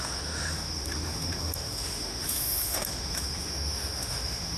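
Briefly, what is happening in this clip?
Steady rush of fast, muddy creek water swollen by rain, with a constant high-pitched hum of insects over it and a few faint clicks.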